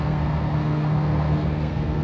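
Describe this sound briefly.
JR Kyushu 811 series electric train's motor car running at speed, heard from inside the car: a steady electric motor and gear hum over wheel-on-rail rumble.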